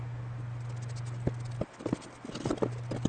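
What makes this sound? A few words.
knocking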